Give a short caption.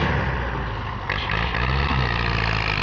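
Belarus tractor's diesel engine working hard under heavy load as it tries to pull a trolley piled high with sugarcane. Its pitch sags and recovers several times, a sign of the engine straining and bogging down against a load it fails to move.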